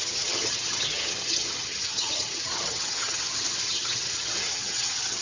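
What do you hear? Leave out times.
Garden hose spraying water onto leafy plants, a steady hiss, with a few faint bird chirps over it.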